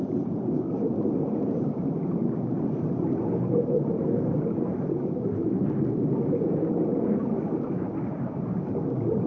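Muffled underwater ambience: a steady low rumble of moving water with no distinct events.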